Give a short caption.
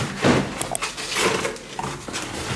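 Cardboard shoe box being opened and tissue paper rustling as a knit ankle boot is lifted out.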